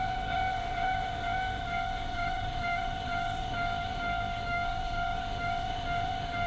Mingde St., Huatan Township - Near the railway
Near the railway, Bird call, Traffic sound, The train passes by
Huatan Township, Changhua County, Taiwan, March 2017